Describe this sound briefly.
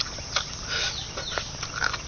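Close, wet chewing and lip-smacking of someone eating boiled chicken thigh, many short irregular smacks and clicks over a steady high background hiss.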